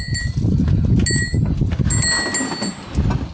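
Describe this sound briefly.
Old IKA Jeep's engine idling with a low, uneven rumble while the jeep stands stopped, with high ringing tones that start and stop several times over it.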